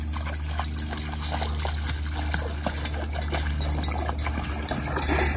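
Rhodesian Ridgeback wading into shallow lake water, its steps making light, irregular splashes.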